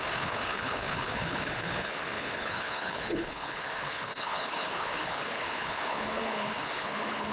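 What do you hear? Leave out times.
Milwaukee Hatchet 6-inch cordless pruning chainsaw running steadily with a high motor whine as it cuts through a 6.5-inch log of seasoned apple wood.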